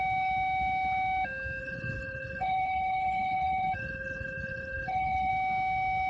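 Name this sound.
level crossing alarm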